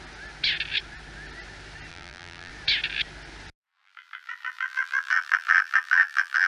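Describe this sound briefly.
Partridge calls.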